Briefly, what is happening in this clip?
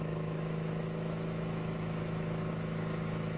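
Sears Roper GT18 garden tractor's 18 hp Briggs & Stratton horizontal twin engine running steadily, driving its shaft-driven snowblower.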